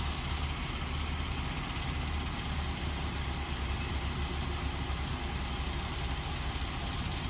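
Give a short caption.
Wheel loader's diesel engine running steadily, heard close up from on top of its engine hood, with a deep, even low-pitched sound.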